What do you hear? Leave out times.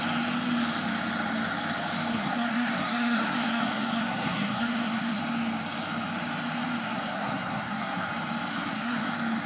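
A self-propelled forage harvester chopping grass for silage, with a tractor and trailer running alongside: a steady engine drone with a high whine held on one pitch. It slowly grows quieter as the machines move away.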